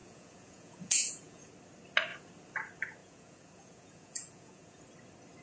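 A few brief sharp sounds as seasoning goes from a small shaker into a pot on the stove. The first, about a second in, is a short hiss and the loudest; three quicker ones follow over the next two seconds and one more comes near the middle.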